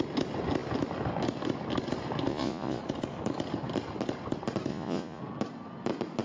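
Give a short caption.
Aerial fireworks bursting at close range.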